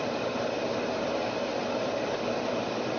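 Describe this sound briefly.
Steady whir of shop machinery running, an even mechanical noise with a faint high whine in it.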